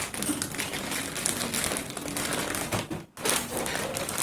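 Plastic packaging crinkling and rustling as it is pulled open by hand, with a brief pause about three seconds in.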